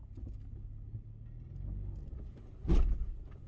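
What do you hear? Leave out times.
Toyota FJ Cruiser's 4.0-litre V6 running as it crawls over a rough dirt track.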